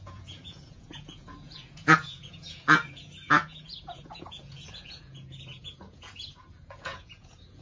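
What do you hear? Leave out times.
Ducklings peeping continuously while feeding.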